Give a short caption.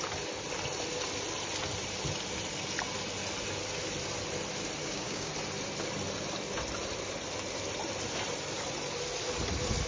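Electric pedestal fan running with a steady whir and hum, with a few faint clicks of a pig eating from its bowl.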